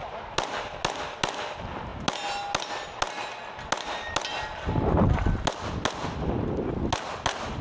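Rapid pistol shots from a SIG P320 fitted with a Lockwood slide kit, about a dozen in quick strings roughly half a second apart with a couple of longer pauses. A rushing burst of noise comes in near the end.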